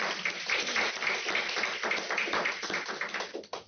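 Small audience applauding: many hands clapping in a dense, uneven patter that thins out and stops shortly before the end.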